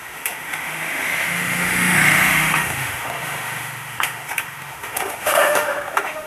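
Hands handling a stand fan's plastic rear switch housing and its wiring, giving a run of sharp clicks and light rattles in the second half. Before that, a low hum swells over a few seconds and then stops abruptly.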